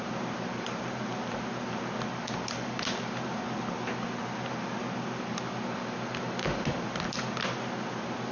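A steady low hum with a scattered handful of sharp clicks and taps, several close together about seven seconds in.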